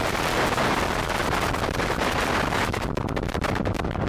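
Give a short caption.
Light aircraft in flight, heard from a tail-mounted camera: a steady rush of wind and engine noise on the final approach.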